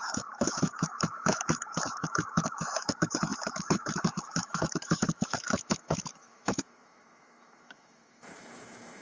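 Computer keyboard typing: rapid, irregular key clicks for about seven seconds as a web address is entered, ending with one separate click. A faint steady hum sits under the first half, and a steady hiss starts near the end.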